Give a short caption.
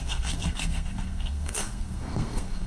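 Hands handling and pressing together small cardstock paper pieces.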